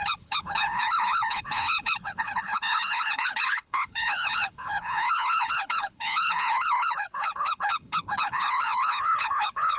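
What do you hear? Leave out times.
A large flock of geese calling in flight overhead.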